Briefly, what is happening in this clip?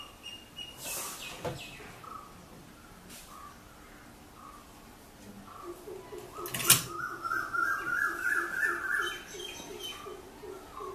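A bird chirping in the background.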